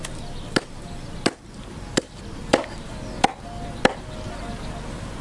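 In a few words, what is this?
hatchet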